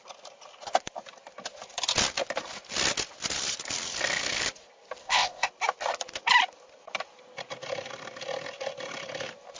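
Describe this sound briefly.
Sandpaper rubbed by hand along a wooden axe handle in runs of quick back-and-forth strokes, with short pauses between runs, to strip the handle's factory coating.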